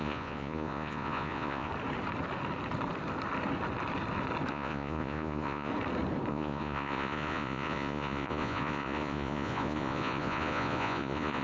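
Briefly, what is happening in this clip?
Mountain bike rolling along a gravel forest trail.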